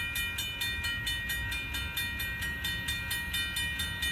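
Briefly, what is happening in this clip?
Railroad crossing bells ringing in a fast, steady repeating pattern as a Union Pacific freight train approaches.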